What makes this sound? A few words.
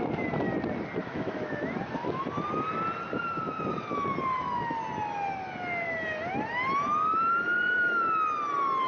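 siren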